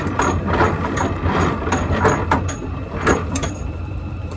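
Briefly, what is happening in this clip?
Pickup truck engine idling, with a few sharp clicks.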